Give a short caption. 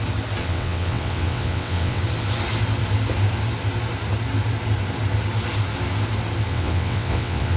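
Chicken wings sizzling and bubbling in sauce in a wok over a gas burner, under a steady low hum.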